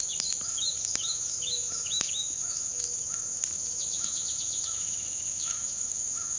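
A small campfire of sticks crackling with scattered sharp pops, over a steady high insect drone and short falling bird chirps repeating about twice a second. The sound fades in at the start.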